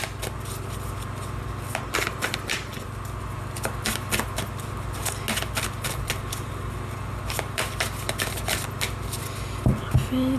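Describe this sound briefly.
A deck of tarot cards being shuffled and cut by hand: a long run of irregular, crisp card clicks and snaps.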